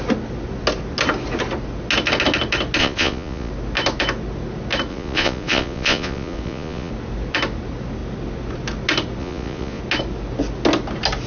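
Stitch-selector buttons on a Janome computerised sewing machine pressed again and again: about twenty short, sharp clicks at irregular spacing, with a quick run of them between about one and a half and two and a half seconds in, as the stitch number is stepped from a zigzag setting back toward a straight stitch.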